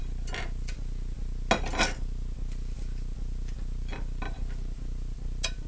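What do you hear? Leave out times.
Handling a plate of crisp fried tortilla chips: chips rustling and scraping against ceramic plates, with scattered clicks and clinks of plates and the air fryer basket on the counter.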